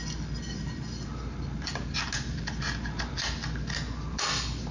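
Metal top casing of a media player's enclosure being fitted back onto its metal chassis: a scatter of light metallic clicks and clinks, the sharpest a little before four and a half seconds in.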